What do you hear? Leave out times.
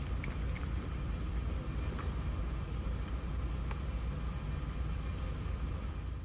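Steady high-pitched drone of rainforest insects, with a low rumble beneath.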